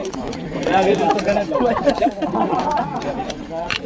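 Several people talking over one another, with a laugh near the end.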